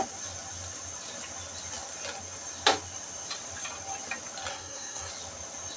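String beans tipped off a plate into a wide pan of simmering broth: light clicks and taps, with two sharper clicks, one near the start and a louder one about three seconds in, over a steady faint hiss.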